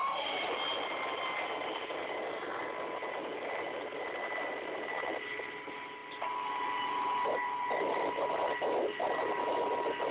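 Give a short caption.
Kamov Ka-26 helicopter heard from inside the cockpit in low flight: its twin radial piston engines and coaxial rotors running with a steady whine over a dense drone.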